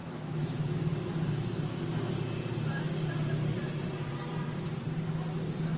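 Steady low rumble of road traffic, with no sudden sounds.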